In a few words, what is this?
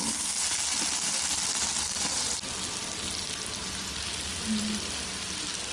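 frying food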